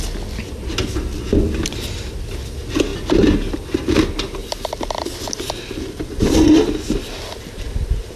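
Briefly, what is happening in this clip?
Irregular knocks, taps and rattles of the diesel heater's internal assembly being handled and fitted into the heater's body.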